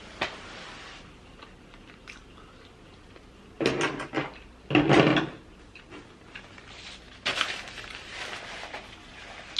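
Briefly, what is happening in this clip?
Close-up eating sounds: a few sharp clinks of a metal fork against a plate.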